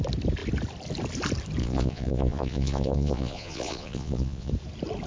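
Water splashing and sloshing around a canoe as it is paddled, in short irregular strokes over a low rumble.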